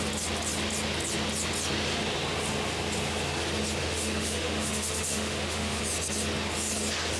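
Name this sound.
hair combing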